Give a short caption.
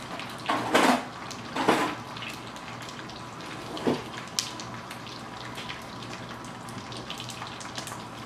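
Gond (edible gum) frying in hot ghee in a nonstick pan: a steady sizzle and bubbling.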